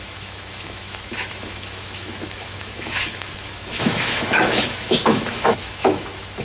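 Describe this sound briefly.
A jail cell's barred iron door being unlocked and opened.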